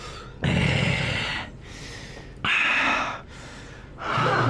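Three breathy gasps from a person, spaced out across the stretch.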